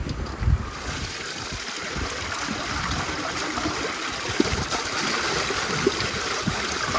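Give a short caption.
Water running from a stone fountain's spout and splashing steadily over the stone.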